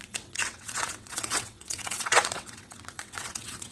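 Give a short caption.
Foil wrapper of a Pokémon Trading Card Game booster pack crinkling as it is torn open and pulled apart by hand.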